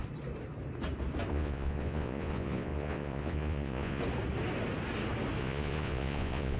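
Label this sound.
footsteps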